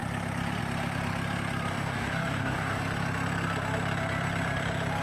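Modified off-road jeep's engine running steadily at low revs as it crawls through mud, slowly growing louder as it comes closer.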